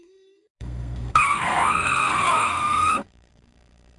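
Tyres screeching: a sudden burst of noise a little under a second in, then a loud wavering screech for about two seconds that cuts off abruptly, leaving a faint low hum.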